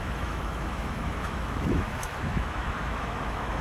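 Steady outdoor background noise with a low rumble, like distant road traffic.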